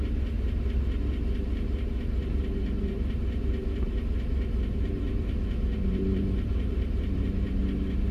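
2015 GMC Sierra's 5.3-litre direct-injected V8 idling steadily during an automated injector balance test, the ECM pulsing one injector at a time. The engine is one that the owner believes needs injectors and intake-valve carbon cleaning, after a fuel-imbalance code and a stumble.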